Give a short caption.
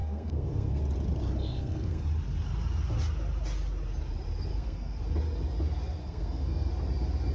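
Motor grader's diesel engine running with a steady deep drone as the machine drives along a road, heard from inside its cab.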